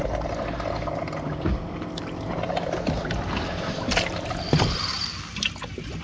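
Water lapping and gurgling against a drifting fishing boat's hull, over a low steady hum, with a few sharp knocks about four and a half seconds in.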